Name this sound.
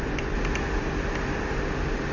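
computer mouse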